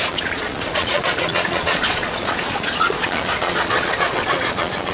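European mink panting with rapid, short breaths while in labour: the quickened breathing is the sign that another kit is about to be born.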